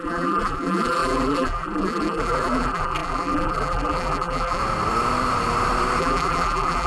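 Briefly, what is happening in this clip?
Dirt bike engines running under way, revving up and easing off several times, with steady rushing noise from the moving bike.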